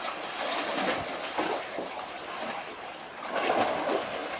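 Wind buffeting the microphone in irregular gusts, loudest about four seconds in.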